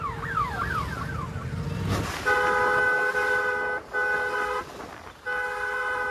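Low traffic rumble, then a multi-tone vehicle horn sounding three times from about two seconds in: a long blast, a short one, and a third near the end.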